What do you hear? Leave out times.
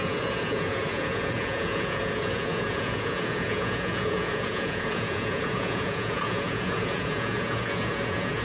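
Stand mixer running steadily with its whisk attachment, whipping butter into crème pâtissière to make crème mousseline.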